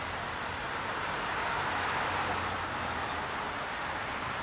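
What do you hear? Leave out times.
City street traffic: passing vehicles with a steady hum and road noise that swells and fades.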